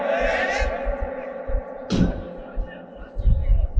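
A pause in a man's sermon over a public-address system. His last words ring away through the loudspeakers, a short hiss comes about two seconds in, and irregular low thumps and rumble come through the open microphones.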